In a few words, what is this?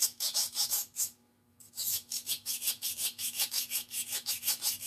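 hand file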